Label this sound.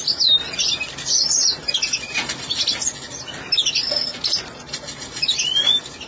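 finch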